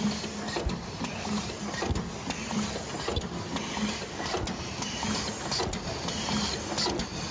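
Automatic paper lid making machine running, its rotary forming turret cycling with a steady rhythmic clatter of about two strokes a second and scattered sharp clicks.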